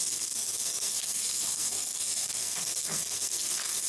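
Butter melting and sizzling with sliced onions in a frying pan over medium heat: a steady hiss with a few faint crackles.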